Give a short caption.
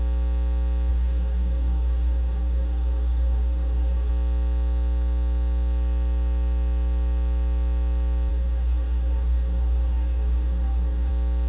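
Steady low electrical hum with a ladder of higher overtones and faint hiss, unchanging throughout: mains hum on the soundtrack of a silent film transfer.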